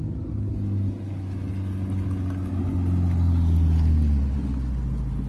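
Car engine running as the car drives past close by, growing louder to a peak about three and a half seconds in and then fading.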